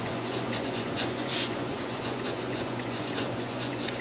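Pen writing on paper: faint scratching strokes, one a little louder about one and a half seconds in.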